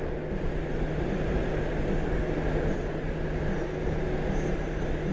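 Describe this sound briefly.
Honda GL1800 Gold Wing's flat-six engine running at a steady cruise, with a constant low hum under a rush of wind and road noise.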